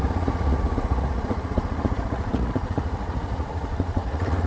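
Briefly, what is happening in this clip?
Yamaha XT 660Z Ténéré's single-cylinder engine running steadily under way.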